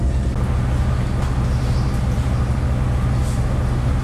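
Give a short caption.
Steady low hum and rumble of a river cruise ship's engines, heard from the deck.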